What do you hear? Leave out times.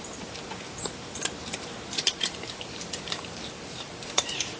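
A cat crunching dry kibble from a plastic gravity-feeder bowl: faint, irregular crunches and clicks that come in small clusters.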